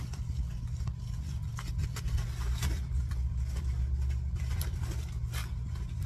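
Soft rustling of an artificial fall-leaf garland as it is handled and pulled apart to untangle it, in scattered small bursts over a faint steady low hum.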